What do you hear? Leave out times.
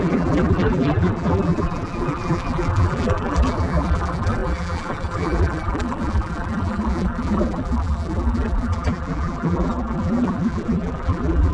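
Steady wind and rolling noise from riding an early-1970s Peugeot UJ-10 ten-speed bicycle.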